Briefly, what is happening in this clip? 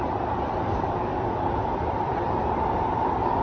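Cabin noise of a Kawasaki Heavy Industries C151 metro train running through the tunnel: a steady rumble of wheels on rails and running gear, with a constant hum near 1 kHz.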